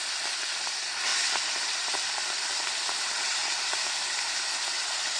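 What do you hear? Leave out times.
Pieces of country chicken, just dropped into hot oil in a karahi, sizzling steadily, with a small pop now and then.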